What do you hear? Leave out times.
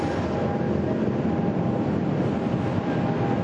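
Four GEnx-2B turbofan engines of a Boeing 747-8 at takeoff thrust during the takeoff roll.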